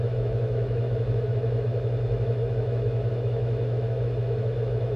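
Steady low hum with no other sound.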